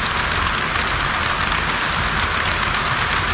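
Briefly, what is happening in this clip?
HO-scale model trains running on sectional track: a steady rattling hiss of wheels on the rails, with light ticks over the rail joints.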